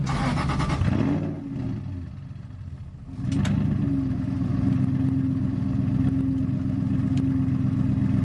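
Aston Martin Vantage GT4's V8 engine idling, heard from inside the cabin while the car creeps along. About a second in there is a burst of clatter and the engine sound drops away for about two seconds, then comes back steady with a sharp click.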